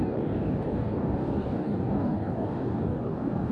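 Steady, loud rush of beach wind buffeting the microphone mixed with the roar of surf, even throughout with no distinct events.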